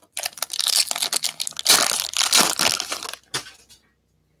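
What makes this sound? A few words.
card wrapper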